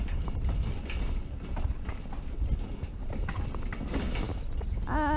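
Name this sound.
horse hooves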